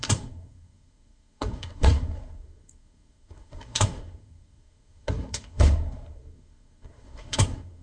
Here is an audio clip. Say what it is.
Multiple takes on opening and closing an oven door.
A pair of Sennheiser ME64s into a Tascam DR40.
close, closing, door, open, opening, oven